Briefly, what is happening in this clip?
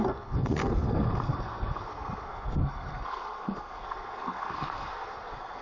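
Pool water heard underwater through a waterproof camera: muffled gurgling and bubbling as a child swims toward it.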